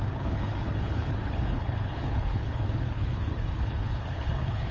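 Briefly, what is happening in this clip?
Honda 400X's parallel-twin engine running steadily while riding at road speed, with wind and road noise. A few brief rushes of noise rise over it.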